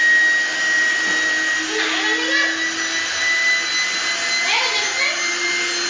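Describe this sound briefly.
Electric air pump running steadily as it blows air into an inflatable pool, a continuous whine that creeps slowly up in pitch.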